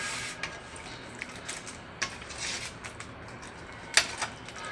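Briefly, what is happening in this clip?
Steel ladle stirring chicken curry in a metal pan, scraping along the pan and knocking against it several times.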